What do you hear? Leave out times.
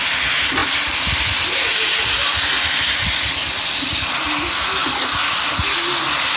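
Raw goat meat sizzling with a steady hiss in a hot pan of fried garlic while it is stir-fried. A metal spatula clicks and scrapes against the pan several times.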